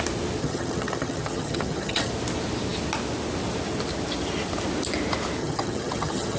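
Hands handling a rubber-booted waterproof phone case as a dummy phone is worked out of its soft rubber boot: quiet rubbing with a few sharp clicks, about one and a half, two and a half and four and a half seconds in.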